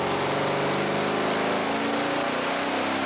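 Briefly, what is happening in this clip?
Twin-turbocharged three-valve modular V8 of a 2008 Ford Mustang running under load on a chassis dyno, with a high whine that climbs steadily in pitch.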